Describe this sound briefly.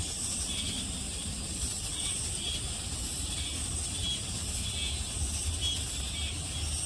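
Summer forest ambience: a steady high-pitched insect drone over a continuous low rumble.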